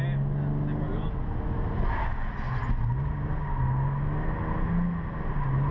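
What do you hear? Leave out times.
Nissan 350Z's 3.5-litre V6 heard from inside the cabin, revving up and down repeatedly as the car is drifted round a wet cone course, with tyres skidding on the wet surface.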